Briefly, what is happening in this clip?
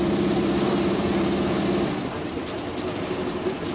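Richpeace mixed chenille embroidery machine running and stitching.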